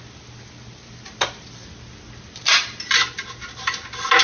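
A few sharp light taps and knocks, spaced irregularly, the loudest about two and a half seconds in: a feather wand toy and its rod knocking against the wooden shelves and pole of a cat tower.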